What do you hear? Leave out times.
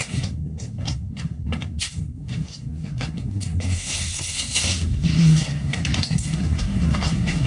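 Close-up crunching of a dense white kerupuk cracker being bitten and chewed.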